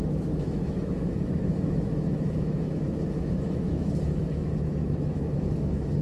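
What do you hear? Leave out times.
Steady drone of a car driving at a constant speed, engine and tyre noise heard from inside the cabin.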